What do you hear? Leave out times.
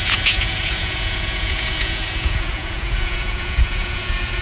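Quadcopter drone's propeller motors whining in flight.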